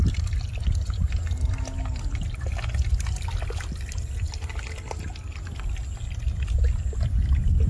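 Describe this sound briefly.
Rainwater trickling and pouring through a gap between bricks into a muddy puddle, over a low rumble with scattered small clicks and knocks.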